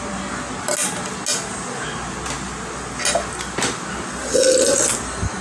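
A plastic cup handled close to the microphone: a few sharp clicks and taps, a louder half-second noise about four and a half seconds in, then a run of soft low bumps near the end.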